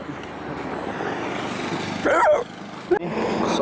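Steady rushing noise of riding in a moving vehicle along a road, slowly growing louder. It is broken about two seconds in by a brief burst of a voice, then drops off suddenly, with a single click.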